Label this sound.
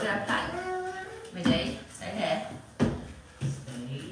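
voice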